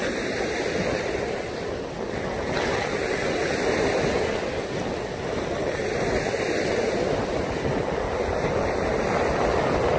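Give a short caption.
Lake surf washing on the shore, a steady rushing noise that rises and falls slightly, with wind buffeting the microphone.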